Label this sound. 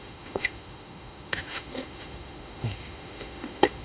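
cutlery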